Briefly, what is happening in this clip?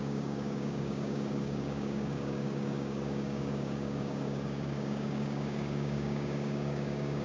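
A Cessna 172's piston engine and propeller running steadily in flight, heard from inside the cabin as a constant, even drone.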